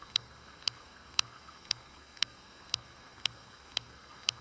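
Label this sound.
clicking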